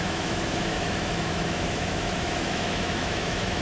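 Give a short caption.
Single-engine light aircraft's engine and propeller running at a steady, even drone in level flight, heard from inside the cabin.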